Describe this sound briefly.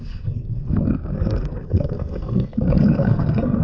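Scuba diver breathing through a regulator underwater.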